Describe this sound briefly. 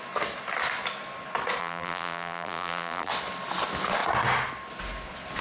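Small tools and parts clicking and clattering on a workbench in irregular taps.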